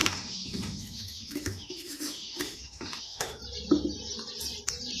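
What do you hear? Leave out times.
Soft knocks, taps and rustles of a glitter foam sheet being pressed and glued onto a round chocolate tin with a hot glue gun, over a constant high chirping in the background.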